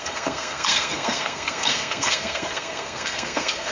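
Broad-gauge passenger coaches rolling past, wheels clacking over the rail joints in sharp knocks about a second apart over the steady rumble of the moving train.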